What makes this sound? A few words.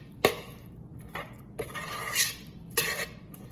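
spoon stirring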